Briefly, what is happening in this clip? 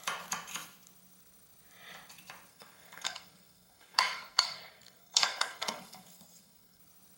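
Light metallic clicks and rattles of a Y hex wrench working the clamp bolt of a bar-end shifter inside an aerobar end, coming in short scattered spells.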